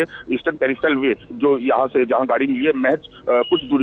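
Speech only: a man talking continuously over a narrow telephone line.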